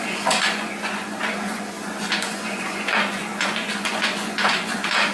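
One-handed bar clamp being squeezed tight on a freshly glued wooden rocking-chair arm: a run of quiet, irregularly spaced clicks.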